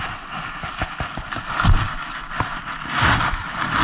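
Rustling of heavy winter clothing and gloves, with scattered small knocks from handling gear, and one loud dull thump about two seconds in.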